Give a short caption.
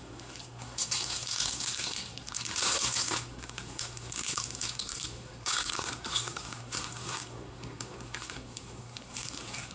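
Foil wrapper of a Topps Chrome trading-card pack crinkling and tearing as it is ripped open by hand.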